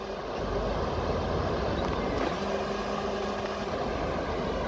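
Floodwater rushing steadily across a flooded road, with a faint low hum that comes in briefly at the start and again in the middle.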